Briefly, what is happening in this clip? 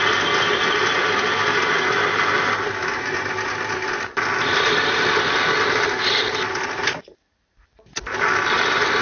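Small metal lathe running, turning down an aluminium bar with a cutting tool: a steady motor and spindle hum with a constant tone. It cuts off to silence suddenly several times and starts again each time.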